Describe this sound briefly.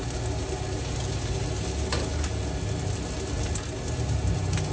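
Noodles stir-frying in a hot wok.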